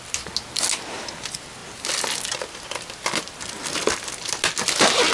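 Plastic shrink wrap being torn open and peeled off a hardcover album, crinkling, with a few sharp crackles, denser from about one and a half seconds in.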